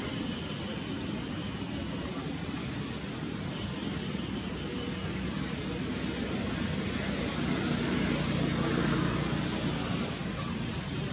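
A steady low engine rumble, like distant motor traffic or an aircraft, that swells about two-thirds of the way through and then eases off.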